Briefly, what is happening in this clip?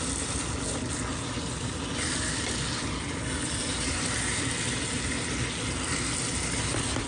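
Chicken pieces sizzling in honey-sesame sauce in a frying pan while a wooden spatula stirs them.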